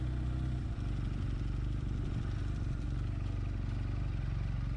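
Motorcycle engine running steadily at low revs while the bike is ridden slowly, heard from the rider's onboard camera along with road noise.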